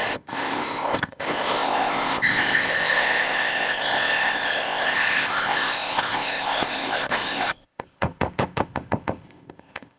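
Electric drill driving a hole saw through a wooden board: a steady cutting whine that wavers in pitch, with two brief stops near the start. It cuts off suddenly about eight seconds in, followed by a quick run of sharp clicks and taps as the cut-out wooden plug is worked free of the hole, then a few scattered taps.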